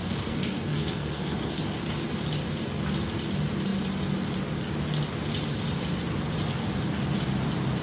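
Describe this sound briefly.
Salmon steak frying in oil in a cast-iron skillet: a steady sizzle with scattered small crackles and pops of spattering oil.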